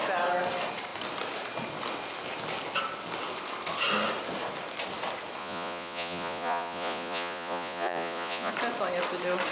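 A horse walking on the soft dirt footing of an indoor arena, its hoofbeats faint and scattered.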